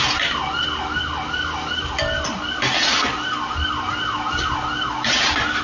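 A faint siren wailing in a fast repeating falling pattern, about three cycles a second. Three short scraping clatters of a plastic spatula on a metal baking tray cut through it: one at the start, one about two and a half seconds in, and one about five seconds in.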